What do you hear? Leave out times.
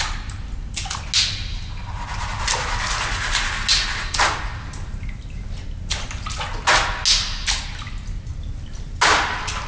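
Water played as a percussion instrument: scattered, irregular drips and splashes.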